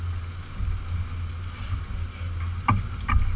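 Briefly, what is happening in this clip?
Marine engine hum running steadily under wind noise.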